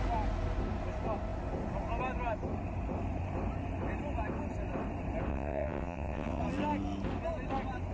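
Steady low drone of a skydiving jump plane's engine and propeller heard inside the cabin, with people's voices over it.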